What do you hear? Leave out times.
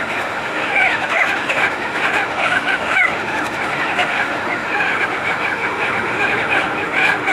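A flock of geese honking, many calls overlapping in a continuous faint chatter with no pause.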